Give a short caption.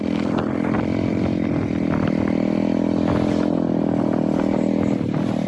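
Royal Enfield Bullet 350's single-cylinder engine running at a steady cruise, with scattered clicks.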